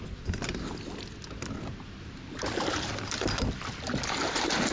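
Water splashing and small knocks against a kayak while a hooked musky is brought alongside. It is fainter at first and grows busier and louder about two and a half seconds in.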